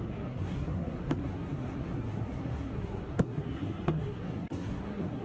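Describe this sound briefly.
A steady mechanical hum, with scattered sharp knocks and clicks from a rolling pin and hands working pizza dough on a steel counter.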